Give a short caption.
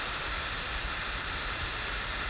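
Steady rush of the FlowRider surf simulator's pumped sheet of water pouring up and over its wave surface.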